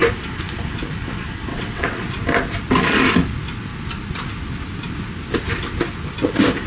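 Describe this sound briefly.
Paper letters and envelopes being handled and shuffled on a table: scattered short rustles and light knocks.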